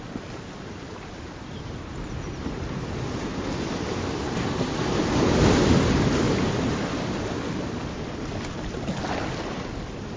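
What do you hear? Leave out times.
Sea surf washing in over rocks on the shore.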